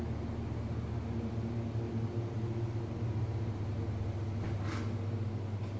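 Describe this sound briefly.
Blue Star cold-room evaporator unit running, its two fans giving a steady low hum.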